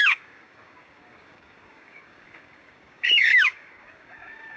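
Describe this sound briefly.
Alexandrine parakeet giving short, harsh calls, about a dozen in all, some single and some in quick pairs.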